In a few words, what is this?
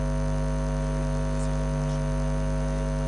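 mains hum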